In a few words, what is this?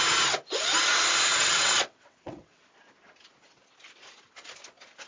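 power tool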